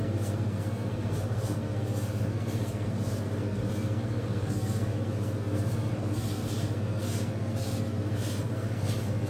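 A steady low hum runs throughout, with short soft swishes over it, about one or two a second, from hands rubbing a small dog's wet fur, more of them in the second half.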